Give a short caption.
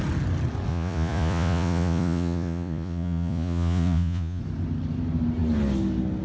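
Motorcycles passing one after another, their engines revving up and falling away as each goes by, with several louder passes over a steady background of engine noise.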